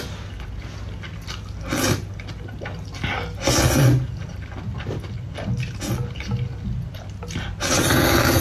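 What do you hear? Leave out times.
Noodles slurped up out of a bowl of soup in several short wet slurps.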